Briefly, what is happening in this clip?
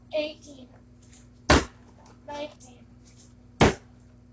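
Plastic milk jug being flipped and landing on a concrete floor.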